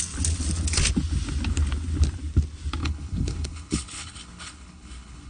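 Handling noise inside a cardboard box: scattered scuffs and knocks against the cardboard over a low rumble, with one sharp knock about a second in, growing quieter toward the end.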